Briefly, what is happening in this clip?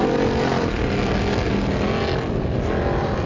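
Formula Offroad car's engine running hard at high revs as it climbs a steep sand slope, its pitch rising and falling as the throttle and wheelspin vary.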